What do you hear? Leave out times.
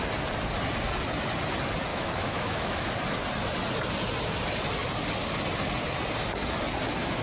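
Steady rushing of a rocky mountain stream and waterfall, growing gradually louder.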